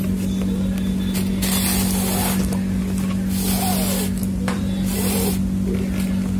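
Chain (cord) crochet yarn drawn through stitches while a pocket is sewn onto a bag, giving three short rustling pulls about a second and a half apart. A steady low hum runs underneath.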